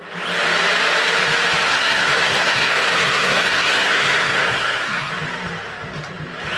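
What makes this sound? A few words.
power tool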